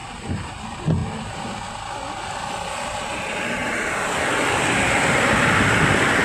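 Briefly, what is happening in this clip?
Traffic driving through floodwater in the rain, heard from inside a car.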